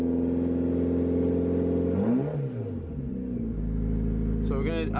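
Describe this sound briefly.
Mitsubishi Lancer Evolution's turbocharged four-cylinder engine idling.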